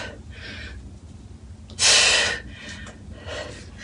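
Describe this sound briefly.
A person's heavy breathing during kettlebell goblet squats.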